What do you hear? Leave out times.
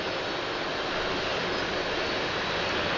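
Jet airliner engines on the runway.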